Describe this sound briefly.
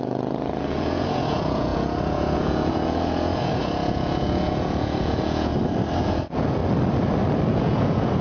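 A 2009 Q-Link XF200 supermoto's single-cylinder engine pulling away and accelerating through the gears.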